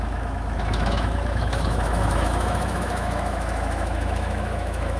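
Tractor engine running steadily while driving a PTO-powered Shaktiman spinner fertilizer broadcaster. A fast, fine rattle comes in about two seconds in.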